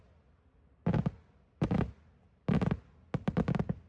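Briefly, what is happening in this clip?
Daytime fireworks display: aerial shells bursting overhead in an irregular series of sharp bangs.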